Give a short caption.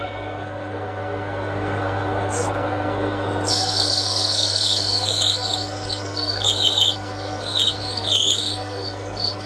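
Metal lathe running steadily while the cutting tool turns down a brass bar, with intermittent high-pitched squealing over much of the cut.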